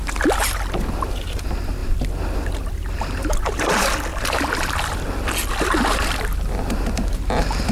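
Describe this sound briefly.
Irregular splashes and sloshing of water at a kayak's side as a hooked redfish is played close in toward a landing net held in the water, over a steady low rumble.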